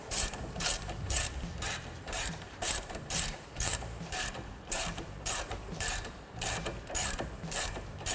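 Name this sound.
ratchet wrench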